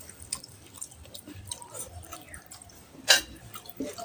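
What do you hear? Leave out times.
Close-miked eating sounds: wet, sticky squishing of a hand mixing rice with oily curry on a plate.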